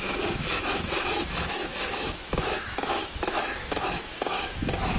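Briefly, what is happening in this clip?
Farrier's hoof rasp filing a horse's hoof in repeated back-and-forth scraping strokes, rasping the hoof while shoeing.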